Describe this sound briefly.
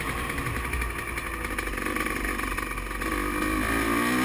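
Dirt bike engine running under way.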